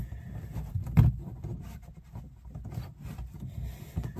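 Hand pressing a rubber grommet into a drilled hole in a plastic dash panel: light scuffing and knocking on the plastic, with one louder thump about a second in.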